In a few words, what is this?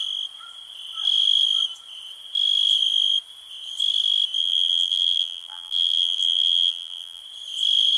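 cricket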